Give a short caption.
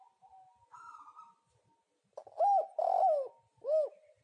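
Spotted dove cooing.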